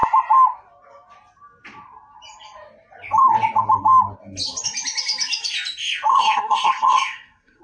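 Zebra dove (perkutut) singing three cooing phrases, each ending in a quick run of notes. A small bird chirps rapidly and high-pitched in the middle, about five chirps a second.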